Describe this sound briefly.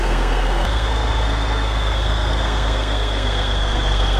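Heavy diesel truck engine running at low speed, with a steady high whine over its rumble.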